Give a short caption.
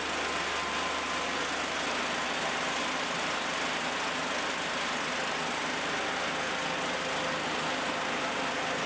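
Portable firefighting ventilation fan driven by a small petrol engine, running steadily at speed with a steady engine note and the rush of the fan, as used to blow smoke out of a building after a fire.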